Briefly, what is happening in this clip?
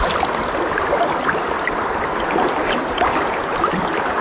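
Shallow river water flowing over a rocky bed: a steady babble with many small gurgles and splashes.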